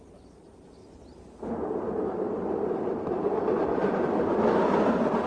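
A train running over a bridge: a steady rumble that starts suddenly a little under one and a half seconds in, after faint hiss.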